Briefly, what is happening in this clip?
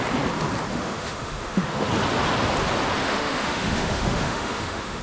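Sea surf washing on the shore, with wind buffeting the microphone: a steady rushing hiss that swells and eases.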